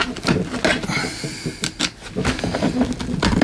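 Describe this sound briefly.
Irregular clicks, scrapes and rustling from hand work on a car rear seat back.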